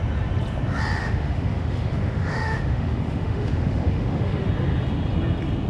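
A crow cawing twice, two short harsh calls about a second and a half apart, over a steady low background rumble.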